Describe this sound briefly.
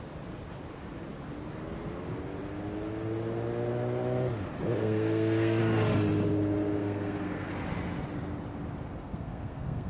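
A motor vehicle passes close to a moving bicycle.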